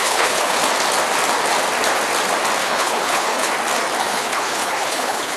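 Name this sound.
applause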